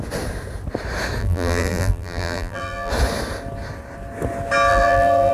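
Someone breathing hard while walking up a path, then church bells ring: one stroke about two and a half seconds in, and a louder, longer ringing from about four and a half seconds in.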